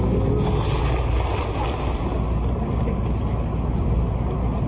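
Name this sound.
train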